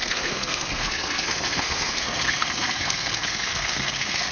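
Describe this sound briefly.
Spring water gushing steadily from a metal outflow pipe and splashing onto the stones below.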